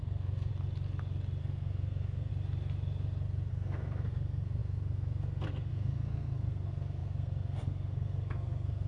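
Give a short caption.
A 7-seater SUV's engine idling with a steady low hum as its tyre slowly rolls over a durian, the spiky husk cracking and crunching under the weight. A few sharp crackles come through it.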